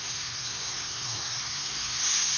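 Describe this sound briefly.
Pickled mustard greens sizzling in hot oil in a wok, with sliced ginger and garlic added.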